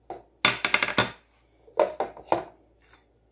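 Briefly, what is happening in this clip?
Plastic mini-blender cup knocked and handled while grated potato is scraped and tapped into it.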